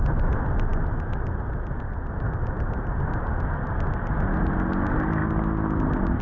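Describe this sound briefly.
High-tide sea water surging through a narrow rock trench and forced up in a spout of spray.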